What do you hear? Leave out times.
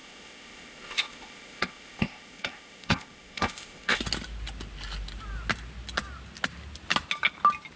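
Firewood being split by hand with a blade struck by a wooden baton: sharp wooden knocks and cracks in quick clusters, with short pauses between them.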